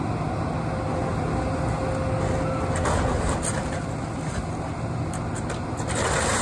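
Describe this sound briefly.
Link-Belt hydraulic excavator's diesel engine running steadily under load as its bucket and thumb tear into a brick building's entrance canopy.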